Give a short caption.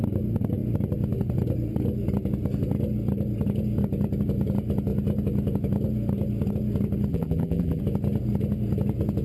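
Rally car engine running loud and close at a steady pitch.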